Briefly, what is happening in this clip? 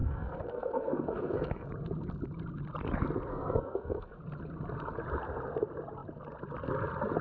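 Muffled underwater sound from a submerged camera: irregular surging and gurgling of moving water, with a few sharp knocks.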